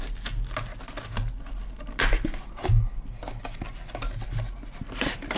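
Hands handling trading cards and their cardboard and plastic packaging: scattered rustles, light taps and clicks, the sharpest click about two seconds in.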